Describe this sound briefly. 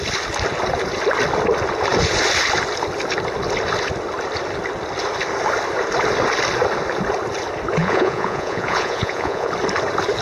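Choppy sea water sloshing and slapping against a sea kayak's hull, with irregular louder splashes as waves hit the bow, picked up by a camera on the kayak's front deck.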